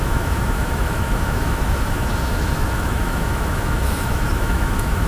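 Steady background noise: a constant low rumble with a faint steady hum.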